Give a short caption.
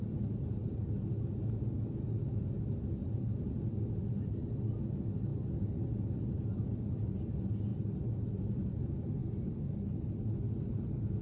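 Steady low rumble of an Airbus A330-300's jet engines and rushing air, heard inside the passenger cabin as the airliner descends toward landing.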